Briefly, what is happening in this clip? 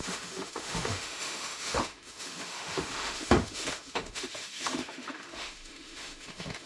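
Clear plastic bag wrapped around a coffee machine crinkling and rustling as the machine is lifted out of its box and handled, with scattered knocks.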